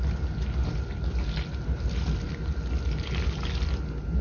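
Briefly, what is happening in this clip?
Creamy tuna noodle casserole being stirred with a spatula in a glass baking dish: soft, wet squishing of sauce-coated noodles in irregular strokes.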